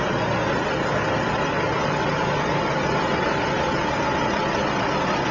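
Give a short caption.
Heavy-haul truck's diesel engine running steadily under load as it pulls a multi-axle trailer carrying a 110-ton transformer, with a constant mix of engine and tyre noise.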